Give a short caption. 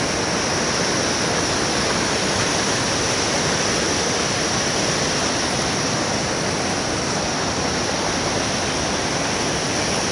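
Whitewater in a rocky river cascade, a steady rush of pouring water.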